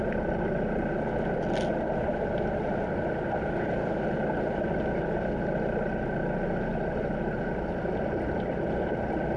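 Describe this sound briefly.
Steady muffled underwater rumble and hiss of a swimming pool, heard through a camera sitting underwater on the pool floor.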